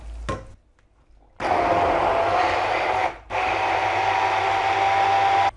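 Immersion hand blender puréeing sautéed red and green peppers, garlic and stock in a plastic jug. It runs twice, for about two seconds each, with a short break between. A steady motor whine sits under the churning.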